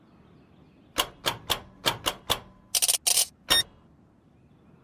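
Washing machine programme dial turned by hand and clicking through its positions. There are six quick clicks, then two short rasps, then a last sharp click as the machine is switched on.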